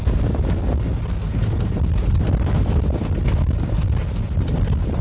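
Tank truck's engine running with a steady low rumble, heard from inside the cab, while the cab rattles and knocks over a rough dirt road.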